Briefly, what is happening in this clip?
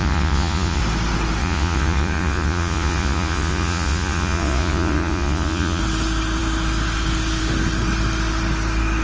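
Heavy construction machinery running steadily: a continuous engine drone with a steady hum, with no pauses or changes in load.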